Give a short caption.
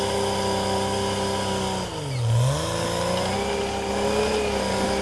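Caterpillar D6R XL bulldozer's diesel engine running hard.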